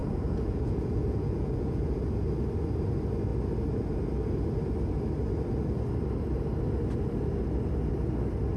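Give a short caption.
Steady low rumble inside the cabin of an Airbus A220-300 in flight: airflow over the fuselage and the Pratt & Whitney PW1500G geared turbofan engines running.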